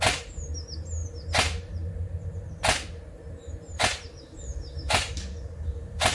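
Custom AR-15-style airsoft AEG firing single shots at an even pace, six short sharp shots about a second and a quarter apart.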